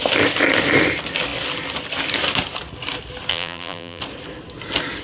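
Soft rustling and scraping with a few sharp light taps, from a kitten pawing and scrabbling at a cloth pushed along a wooden window sill; the rustling is strongest about half a second in.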